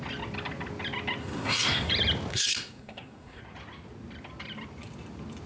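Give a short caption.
Lineolated parakeets giving short, scattered chirps.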